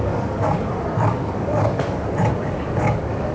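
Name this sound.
scissors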